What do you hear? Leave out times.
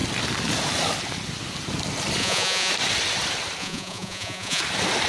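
Small waves breaking and washing up over a shelly sand shore, the wash swelling and easing as each wave comes in, with wind rumbling on the microphone.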